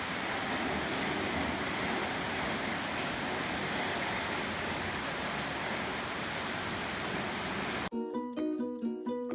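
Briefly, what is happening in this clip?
Steady rain falling on roofs and trees, an even hiss throughout.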